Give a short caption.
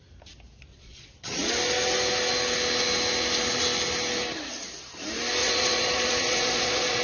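Electric pressure washer's motor and pump running with a hiss of water spray.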